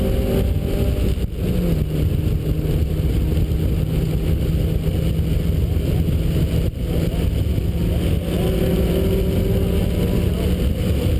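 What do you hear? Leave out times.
1991 Mazda Miata's 1.6-litre four-cylinder engine running hard on track, heard from the open cockpit with wind noise.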